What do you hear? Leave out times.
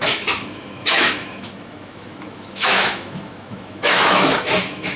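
Plastic Walther P38 replica gas lighter being handled: five short rushing, scraping bursts as it is lifted and gripped, with a few light clicks between them.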